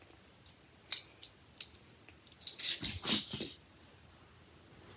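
Metal handcuffs clicking and jingling as a hand is worked out of them: a few single clicks, then a burst of rattling about three seconds in.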